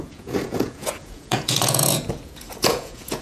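Scissors cutting the paper seal sticker on a cardboard laptop box: sharp snips, a short tearing rustle about one and a half seconds in, and cardboard being handled.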